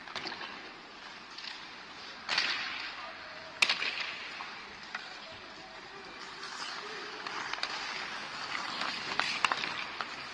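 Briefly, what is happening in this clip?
Ice skate blades scraping and carving on rink ice, with several sharp clacks of hockey sticks and puck.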